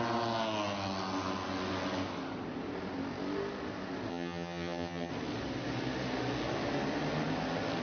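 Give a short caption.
Racing motorcycle engines at high revs on track, the pitch rising and falling as bikes accelerate and pass.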